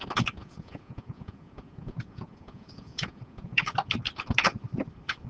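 Typing on a computer keyboard: scattered faint keystrokes at first, then a quick run of keystrokes about four seconds in.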